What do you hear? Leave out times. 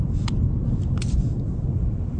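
Steady low rumble of wind buffeting the microphone.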